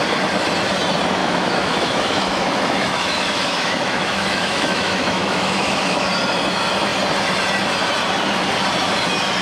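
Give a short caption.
Freight train of autorack cars rolling past at speed: a steady rumble and clatter of steel wheels on the rails, with faint drifting wheel squeals throughout.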